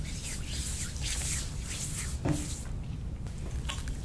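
Hands rubbing and pressing along a patient's leg during soft-tissue work: a run of short rubbing and rustling sounds, with one soft bump about two and a half seconds in.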